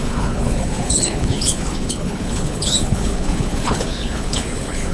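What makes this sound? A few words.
mouse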